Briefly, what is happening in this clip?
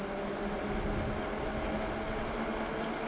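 Lyric Graffiti electric bike under way.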